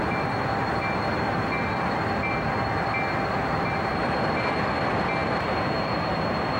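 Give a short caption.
Diesel locomotives in a rail yard: a steady rumble and noise of railroad equipment.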